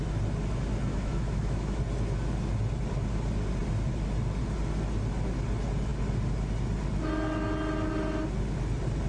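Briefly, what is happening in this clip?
Steady engine and road rumble heard from inside a moving vehicle.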